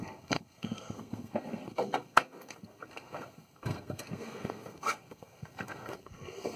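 Irregular clicks, taps and knocks of handling as a hand works at the ribbon cable and connectors on the back of an Apple Lisa 2 computer case, with the phone moving about. The sharpest knocks come about two and a half and five seconds in.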